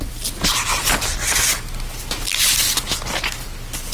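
Paper pages of a thick paperback service manual being turned and handled: several short rustles, the loudest about two and a half seconds in.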